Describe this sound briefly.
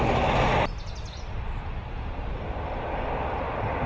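Jeep Grand Cherokee Trailhawk driving past.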